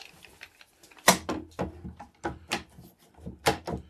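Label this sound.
hand tools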